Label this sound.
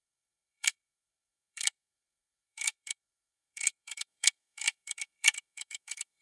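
clock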